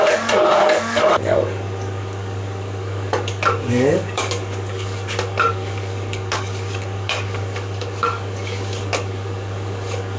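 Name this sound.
immersion blender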